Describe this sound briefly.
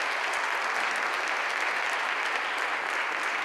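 Audience applause: many people clapping in a dense, steady patter.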